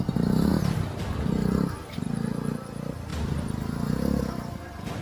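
TVS Apache RTR 160's single-cylinder engine revving in short bursts, swelling and dropping about once a second, as the bike is ridden slowly over rough grass.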